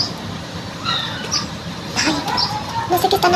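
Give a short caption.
Birds calling.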